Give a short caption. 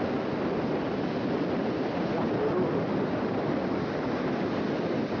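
Sea surf breaking and washing in, a steady rushing noise with no distinct single crashes.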